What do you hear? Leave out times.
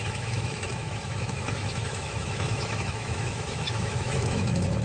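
Many small birds chirping in short, scattered calls over a steady low rumble.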